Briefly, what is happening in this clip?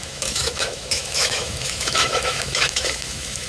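Food frying in a pan and being stirred, with sharp clicks and scrapes of a utensil.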